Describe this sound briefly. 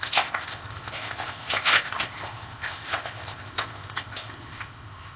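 A plastic mailer crinkles as it is opened. Scattered small metallic clicks and clinks follow as an aluminium pen-style fishing rod and a mini spinning reel are handled and fitted together, a few of them sharper knocks.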